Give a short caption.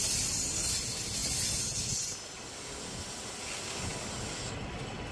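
Passenger train carriages rolling over a timber trestle bridge on a curve, the wheels running close by with a steady rumble and an occasional clack. The wheels squeal.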